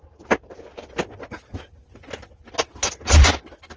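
Recoil starter of a 2000 Honda FourTrax 300 ATV being pulled: light clicks and knocks, then one short, loud rushing pull about three seconds in, the engine turning over without firing.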